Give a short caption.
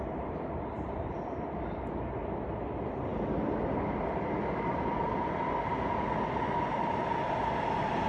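Alstom AS-14 metro train running into the platform.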